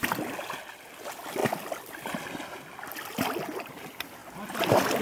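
Wading footsteps sloshing and splashing through shallow marsh water and mud, irregular steps about a second apart, with the biggest splash near the end.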